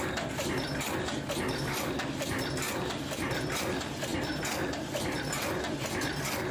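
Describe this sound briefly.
Bolt-making machinery running: a steady motor hum under a rapid, even clatter of mechanical strokes.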